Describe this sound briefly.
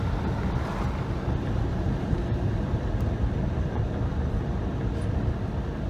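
Cabin sound of a 1992 Mercedes 300E's M103 straight-six pulling away under light throttle.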